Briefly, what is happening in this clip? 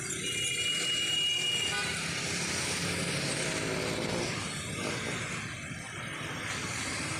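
Road traffic: the steady rumble of cars and motorcycles driving past, swelling and fading as vehicles go by.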